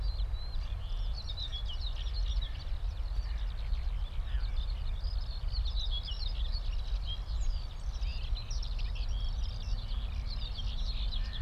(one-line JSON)
{"title": "Tempelhofer Feld, Berlin, Deutschland - morning ambience /w Common whitethroat", "date": "2022-05-06 08:25:00", "description": "spring morning ambience at former Tempelhof airport, a Common whitethroat (Dorngrasmücke, Curruca communis) calling nearby, a Nightingale in a distance, Skylarks and others too.\n(Sony PCM D50, Primo EM272)", "latitude": "52.48", "longitude": "13.41", "altitude": "41", "timezone": "Europe/Berlin"}